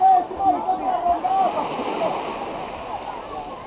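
Several high-pitched voices shouting and calling over one another, with water splashing behind them.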